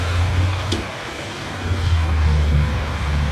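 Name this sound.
truck engine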